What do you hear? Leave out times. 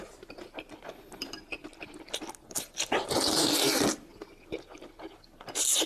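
Close-miked eating.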